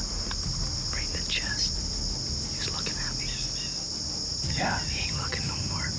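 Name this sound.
coyote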